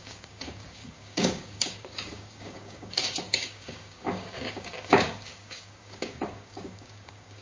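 Scattered soft knocks and clicks as a West Highland white terrier puppy tugs and chews a nylon harness strap on a wooden floor.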